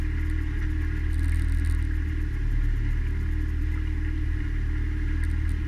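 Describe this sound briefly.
Mariner outboard motor running steadily, driving the boat along.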